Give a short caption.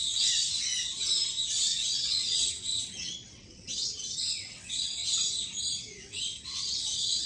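A group of caged finches, fawn cherry finches among them, chirping and twittering in a dense high-pitched chatter.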